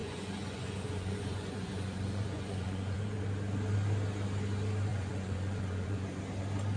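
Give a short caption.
A vehicle's engine running steadily under load while driving uphill, heard from inside the cab as a continuous low drone that swells slightly now and then.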